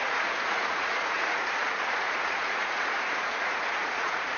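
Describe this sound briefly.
Steady applause from a crowd of lawmakers clapping.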